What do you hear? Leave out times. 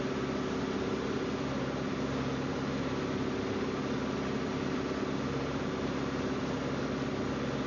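Light propeller airplane's piston engine and propeller droning steadily in cruise, heard inside the cabin, with a constant low hum.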